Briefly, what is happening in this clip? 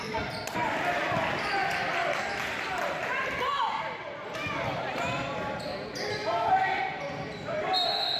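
Basketball dribbling on a hardwood gym floor amid players' and spectators' shouts, echoing in a large hall.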